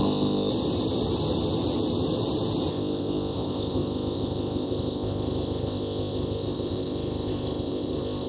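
A steady, loud rush of test noise played through a large sound-system speaker rig during a phase and polarity check. It fades out near the end.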